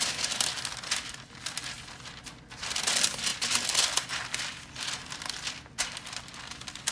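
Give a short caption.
Wax paper crinkling as a sheet is laid over a ball of pie dough.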